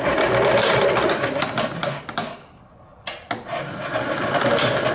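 Bridgeport vertical mill's 2 hp three-phase spindle motor running forward on a Teco L510 variable frequency drive, a steady mechanical whir. It drops away briefly about three seconds in, then a click and it runs again.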